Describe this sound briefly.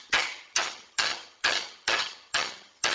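Hammer blows on a metal fender-skirt mounting bracket, bending it to a 90-degree angle: a few lighter knocks.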